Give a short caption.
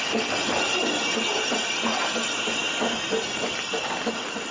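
Narrow-gauge steam locomotive working with its cylinder drain cocks open: steam hissing with irregular chuffs.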